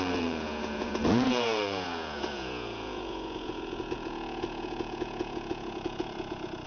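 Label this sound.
dirt bike engine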